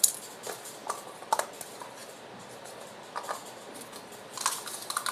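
Paper cups tapping and clattering on a hard floor: a run of light, irregular clicks and knocks, with a quick cluster near the end.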